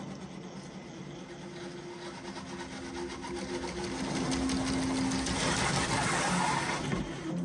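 Electric motor and gear drivetrain of a Traxxas TRX-4 Sport RC crawler whining as it drives on a wooden ramp, the pitch rising and falling with the throttle. It grows louder in the second half.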